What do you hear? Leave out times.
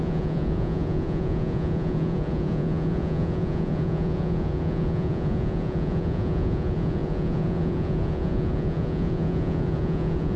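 Mercury outboard motor running at a steady cruising speed, holding one even pitch, over a broad rush of wind and water past the boat.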